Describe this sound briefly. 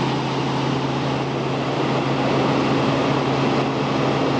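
Helicopter in flight heard from inside the cabin: the steady drone of engine and rotors, a constant low hum under a wide rush of noise.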